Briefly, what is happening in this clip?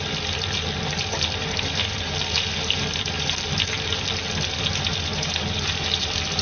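Chicken wings sizzling steadily in a frying pan, over a low steady hum.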